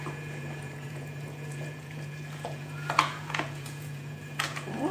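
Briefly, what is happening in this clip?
Kittens eating chicken and rice from a foil tray: soft wet chewing and smacking.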